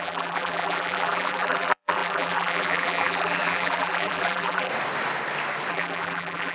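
Audience applauding: many people clapping steadily, with a brief cut-out about two seconds in, dying down near the end.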